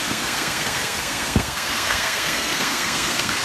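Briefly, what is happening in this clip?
Heavy rain pouring down in a dense, steady hiss.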